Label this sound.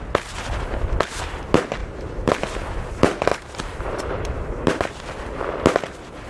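fireworks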